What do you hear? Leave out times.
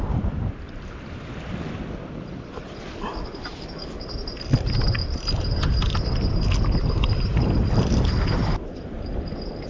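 Wind buffeting the camera microphone over small waves lapping at a sandy shore.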